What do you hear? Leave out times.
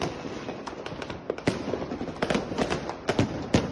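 Many aerial fireworks going off at once, bursting overhead and further off. It makes a near-continuous, irregular barrage of bangs and crackles with no real pause.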